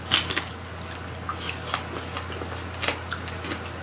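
Close-miked chewing of roast pig (lechon): short crunchy, crackly bites of crispy skin and wet mouth sounds, loudest right at the start and again a few times later, over a steady low hum.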